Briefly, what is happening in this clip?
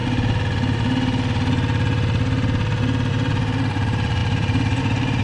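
Small Honda four-stroke outboard motor running steadily at slow trolling speed, its low hum unchanging throughout.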